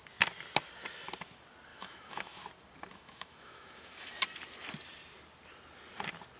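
Handling noise: scattered sharp knocks and clicks with rustling as the camera is moved and repositioned, then a shoulder pack is set down on dry leaf litter near the end.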